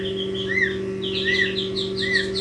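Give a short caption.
Newly hatched peachicks peeping.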